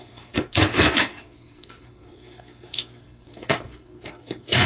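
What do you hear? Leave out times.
Razor box cutter cutting and scraping along the packing tape of a cardboard shipping box, in short clusters of strokes with quieter gaps between.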